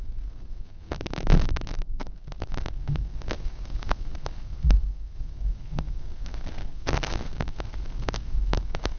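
A steady low rumble with heavy thumping, scattered with sharp clicks and knocks from fishing rods and tackle being handled on a bass boat's deck. The knocks come thickest about a second in and again about seven seconds in.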